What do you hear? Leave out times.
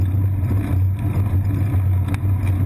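Steady loud low rumble of a bicycle rolling on asphalt, picked up by a GoPro Hero 2 clamped to the seat post: road vibration through the frame and wind on the camera.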